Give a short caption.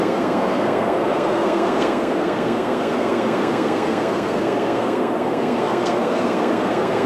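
Steady engine and airflow noise inside the cabin of a propeller aircraft in flight, an even drone.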